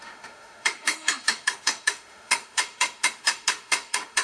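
Chipping hammer tapping slag off a fresh gasless flux-core MIG weld bead on steel plate: quick, even metallic taps about five a second, starting about a second in, with a brief pause midway.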